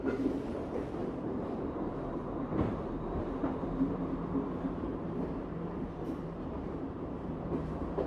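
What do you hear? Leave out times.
Passenger train rolling along the track, heard from on board: the wheels clatter over rail joints and points above a steady rumble, with scattered sharp clicks.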